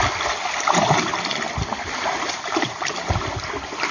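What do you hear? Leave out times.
Water splashing and sloshing as people wade chest-deep through a muddy stream, churning it up.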